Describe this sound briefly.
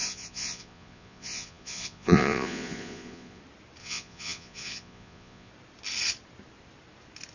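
Gold Dollar straight razor scraping through lathered beard stubble.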